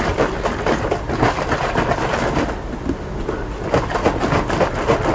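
A plastic gallon jug of water mixed with latex caulk and glitter being shaken hard by hand, the liquid sloshing and gurgling inside. It comes in two bouts, with a brief lull about three seconds in.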